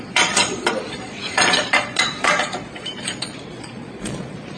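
Large pipe wrenches clanking on a metal deep-well pipe as it is gripped and turned. A quick string of sharp metallic clinks and knocks, most of them in the first three seconds, with only a few light ticks after.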